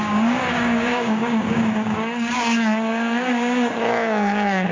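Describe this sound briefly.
Rally car engines revving hard under acceleration, the pitch climbing through each gear and dropping sharply at each shift, several times over as cars pull away and drive past.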